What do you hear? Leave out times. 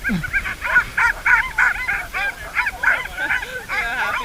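A team of sled dogs whining and yelping, many short, high, overlapping calls one after another. The team is held stopped on the sled's brake.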